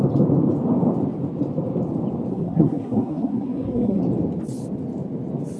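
Thunderstorm: thunder rumbling and rolling in slow swells, with rain, and a short hiss twice near the end.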